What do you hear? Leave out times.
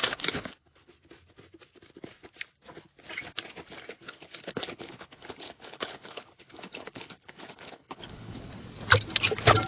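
Hands squeezing, poking and pressing slime, making runs of small sticky clicks, crackles and squelches.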